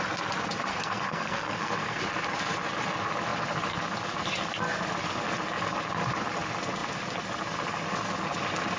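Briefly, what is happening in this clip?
Nettle leaves boiling in liquid in a black iron wok over a wood fire: a steady bubbling with many small scattered clicks and a few sharper ones.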